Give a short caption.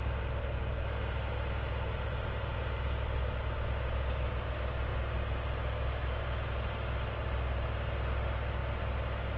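Diesel engine of a railway maintenance-of-way track machine running steadily at low revs.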